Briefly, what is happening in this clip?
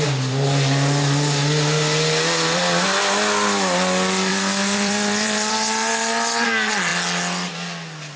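Škoda 130 LA rally car's four-cylinder engine at full throttle, climbing in pitch and dropping back at each upshift several times.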